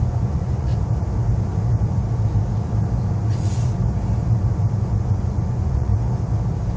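Steady low hum inside the cabin of an ITX-Saemaeul electric multiple unit standing at a station platform, with no wheel or rail noise, and a brief hiss about three seconds in.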